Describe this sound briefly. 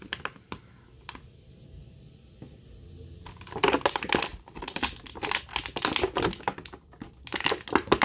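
Thin clear plastic toy packaging crinkling and crackling in spells as hands pull the figures out of it, with short pauses between. It ends with a few light clicks.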